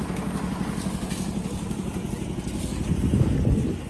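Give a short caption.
Engine of a drum concrete mixer running steadily.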